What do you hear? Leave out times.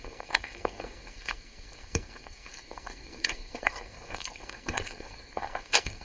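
Close-miked chewing of soft fettuccine in tomato sauce, with many small irregular wet mouth clicks and smacks.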